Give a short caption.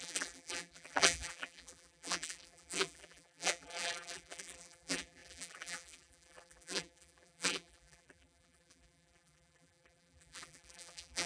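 Hands squeezing and kneading a large mass of glossy slime, which gives off irregular clusters of sharp clicks and crackles as air pockets in it pop. There are a few short quiet pauses between handfuls.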